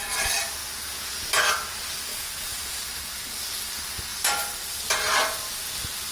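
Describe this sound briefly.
Diced potatoes and mushrooms sizzling on a Blackstone steel flat-top griddle.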